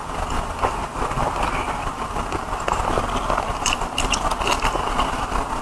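Close-miked chewing and wet mouth sounds of a person eating rice and soft braised pork belly, with a cluster of sharp clicks about four seconds in, over a steady low hum.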